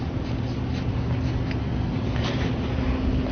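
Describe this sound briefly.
A phone's microphone rubbing and scraping against clothing as it is carried, over a steady low hum.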